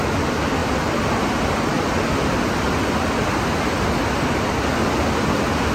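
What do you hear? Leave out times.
Heavy tropical rain pouring down, a dense, steady hiss that does not let up.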